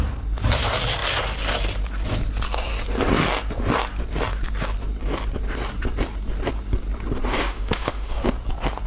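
Freezer frost crunching as it is scooped with a metal spoon and chewed: a dense, continuous run of crackling crunches, over a steady low hum.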